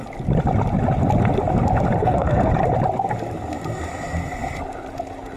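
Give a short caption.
Scuba diver's exhaled breath bubbling out of the regulator underwater, recorded by an underwater camera.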